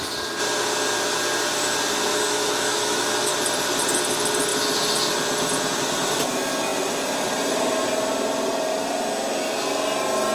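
Home-built hydraulic power unit, an electric motor on a variable-frequency drive turning a hydraulic pump, starting up for the first time filled with fluid. It comes on abruptly with a thump and then runs at a steady hum and whine.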